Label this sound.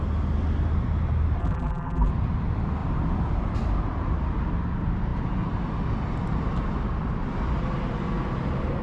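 traffic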